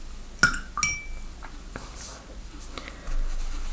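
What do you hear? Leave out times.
Watercolour brush dabbing and scrubbing wet paint on watercolour paper, a faint, soft, repeated scratching.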